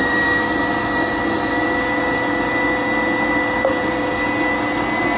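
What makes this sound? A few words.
meat grinder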